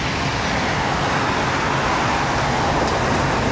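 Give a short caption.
A tram running along street tracks.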